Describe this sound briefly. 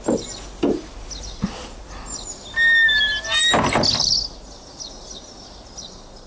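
Knocks and thumps from wooden doors.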